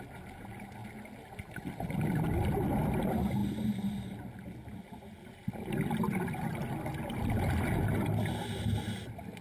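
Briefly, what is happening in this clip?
Scuba diver breathing through a regulator underwater.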